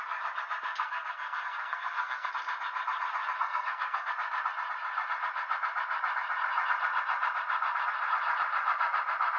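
Soundtraxx Tsunami2 sound decoders in HOn3 brass D&RGW 2-8-2 steam locomotives playing quick, even exhaust chuffs through their small speakers, thin with no deep bass, growing a little louder toward the end as the locomotives come past.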